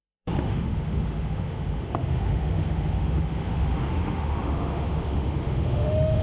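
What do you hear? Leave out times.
Road traffic on a town street: cars passing.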